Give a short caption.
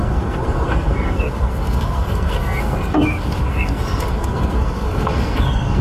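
Scattered clicks, taps and knocks of hand tools and parts as hoses and intake pipes are worked loose in a car's engine bay.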